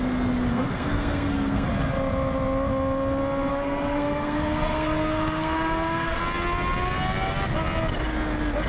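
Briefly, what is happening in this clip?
Kawasaki Ninja H2's supercharged inline-four engine running at speed.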